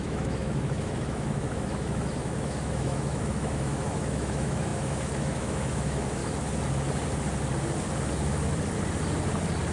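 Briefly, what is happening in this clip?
Engine of the boat carrying the microphone running steadily at cruising speed, a constant low drone.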